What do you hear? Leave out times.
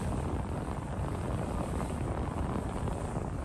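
Steady, loud wind buffeting the microphone aboard a fishing boat, a heavy low rumble with the rush of the sea beneath it.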